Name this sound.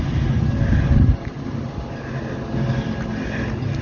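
engine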